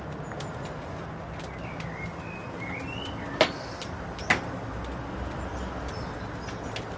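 Knife on a cutting board while cutting pork: scattered small clicks and two sharp knocks about a second apart near the middle. Birds chirp briefly in the background.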